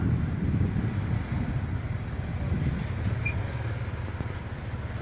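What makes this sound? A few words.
motorcycle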